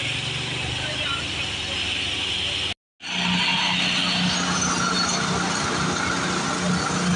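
Asphalt paver's engine running steadily while it lays asphalt. The sound cuts out briefly about three seconds in, then comes back with a steadier, louder low hum.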